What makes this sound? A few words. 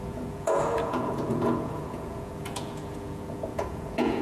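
motorcycle starter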